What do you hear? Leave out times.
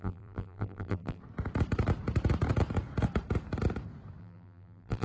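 Fireworks display.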